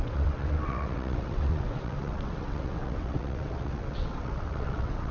Outside evening ambience: crickets, dogs barking, evening light breeze, doors creaking open in the distance. OWI. Recorded with a Rode Ntg-2 dynamic microphone and Zoom H6 recorder. Post processed to take away excess gain noise. Recorded in the Vorna Valley neighborhood.